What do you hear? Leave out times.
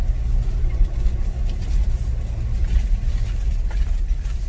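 Car cabin noise while climbing a mountain road: a steady low rumble of engine and tyres, with occasional light clicks and knocks.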